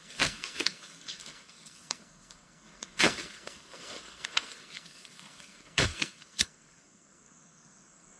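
Scattered sharp clicks and knocks with some rustling, like objects being handled, stopping about six and a half seconds in. After that, only a faint steady high hiss remains.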